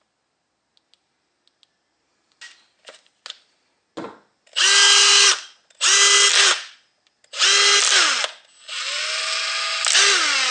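Makita DFS452Z cordless drywall screwdriver's motor run in three short bursts of about a second each, then one longer run that ends with its pitch falling as it winds down. A few light clicks come before the first burst.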